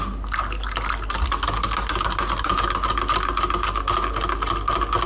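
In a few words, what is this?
spoon stirring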